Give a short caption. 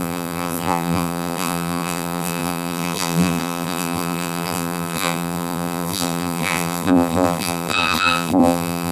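A person eating with chopsticks: chopsticks clicking against ceramic bowls.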